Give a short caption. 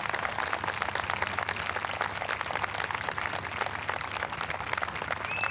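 Audience clapping steadily over the low idle of a pit bike's small engine.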